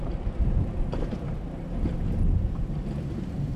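Brompton folding bicycle being ridden: a steady low rumble of tyres and wind on the microphone, with scattered light clicks and rattles.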